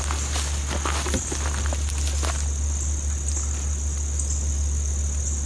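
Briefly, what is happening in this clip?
Steady, even, high-pitched insect chorus trilling in the background.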